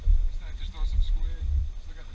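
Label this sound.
wind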